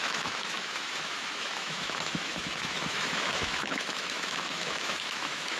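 Steady rain falling, an even hiss with scattered sharp raindrop ticks close by.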